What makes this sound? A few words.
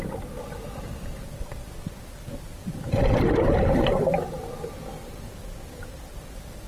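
scuba regulator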